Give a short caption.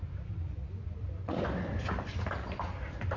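Table tennis ball being hit back and forth in a rally.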